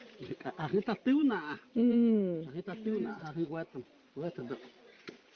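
A man and a boy talking in a rainforest field recording. About two seconds in, one voice draws out a word in a long sliding tone. A steady high-pitched drone of insects runs behind the voices.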